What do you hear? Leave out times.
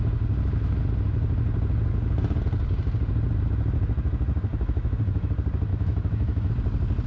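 Quad bike (ATV) engine running under way on a rough dirt trail.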